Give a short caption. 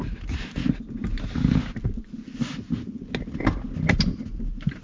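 A steering wheel brace being fitted in a car, giving irregular clicks, scrapes and rubbing as it is set against the seat and hooked onto the steering wheel rim.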